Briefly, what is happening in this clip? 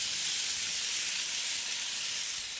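Bachmann N scale steam locomotive and freight train running on the track.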